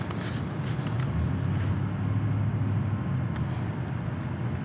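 Steady low rumble of outdoor traffic and machinery around a car park charging stall, with a faint sharp click about three and a half seconds in.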